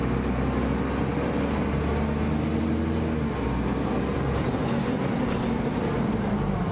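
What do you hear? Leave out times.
Heavy vehicle engine running steadily, heard from inside a city bus.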